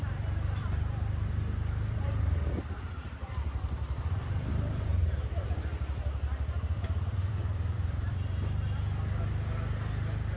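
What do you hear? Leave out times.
Busy street market.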